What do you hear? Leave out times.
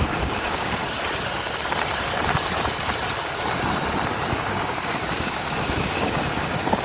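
A motor vehicle moving along a road.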